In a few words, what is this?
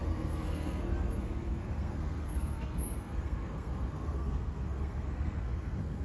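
locomotive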